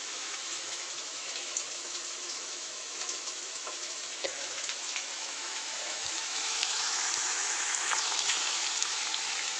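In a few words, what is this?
frying food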